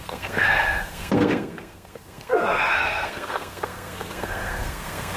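Rocks being scraped out of the dirt and set by hand into a steel wheelbarrow tray: a sharp knock about a second in, then a longer scrape and clatter about two and a half seconds in.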